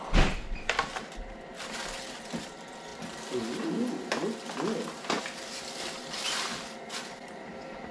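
Irregular crunches and clicks from biting into and handling crispy batter-fried snakehead pieces, with a sharp knock about half a second in.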